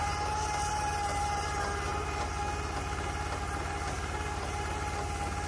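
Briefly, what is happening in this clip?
Engine-driven stucco spraying equipment running steadily, with a constant whine held over a low engine drone as plaster is pumped to the spray gun.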